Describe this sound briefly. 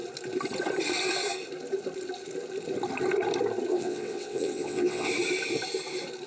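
Scuba regulator breathing heard underwater.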